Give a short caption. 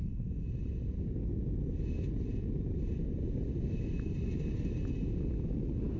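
Supercharged Oldsmobile Cutlass engine accelerating hard, its pitch climbing again and again as it pulls through the gears.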